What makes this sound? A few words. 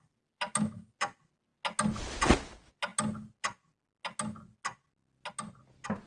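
plastic bag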